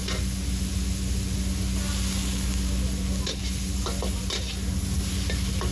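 Seafood stir-frying in a hot wok: a steady sizzle over a low hum, with a metal spatula striking the pan in a few sharp clacks as the food is stirred.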